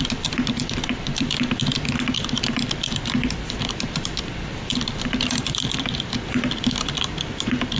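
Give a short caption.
Continuous typing on a Duck Octagon v2 mechanical keyboard with lubed 65 g Vintage Black linear switches and GMK keycaps: a fast, irregular stream of keystrokes with a few short lulls.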